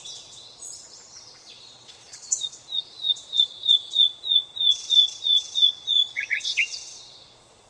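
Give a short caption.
Songbirds singing: a run of repeated high chirps.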